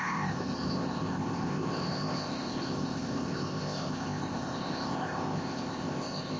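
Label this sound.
crow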